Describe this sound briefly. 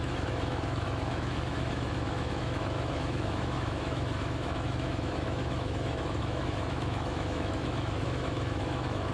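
Engine idling steadily.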